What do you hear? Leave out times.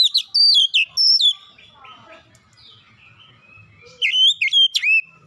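Oriental magpie-robin singing.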